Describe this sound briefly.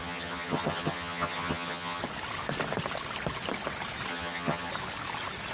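Small mountain stream spilling over a low stone ledge onto rocks: a steady trickling splash with scattered, irregular plinks of single drops.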